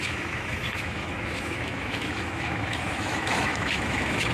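Steady street background noise with a few sharp, light clicks scattered through it.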